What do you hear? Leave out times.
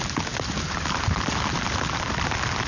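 Steady rain falling on wet pavement, with many scattered sharp drop ticks.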